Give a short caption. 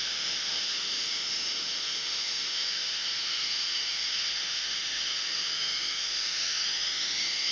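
Syma S026G Chinook-style toy RC helicopter in flight: a steady high-pitched whine from its small electric motors and twin rotors, wavering slightly in pitch.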